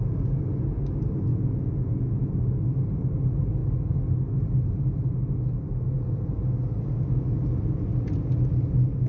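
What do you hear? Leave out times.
A car driving along, its road and engine noise a steady low rumble.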